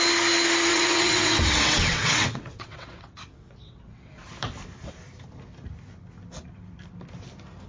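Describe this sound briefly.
Cordless drill driving screws into luan plywood underlayment.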